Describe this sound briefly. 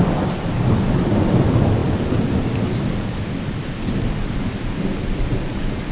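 Thunder.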